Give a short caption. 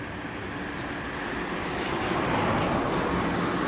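Street traffic noise: a steady rushing that grows louder.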